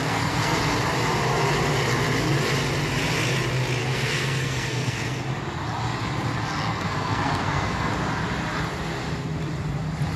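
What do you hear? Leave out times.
A full field of dirt-track modified race cars running hard around the oval, their V8 engines making a loud, continuous din with pitches sliding up and down as cars pass.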